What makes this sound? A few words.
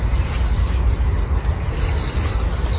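birds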